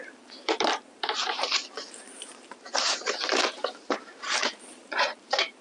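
Paper money and a clear plastic cash envelope being handled, rustling and crinkling in short scattered bursts.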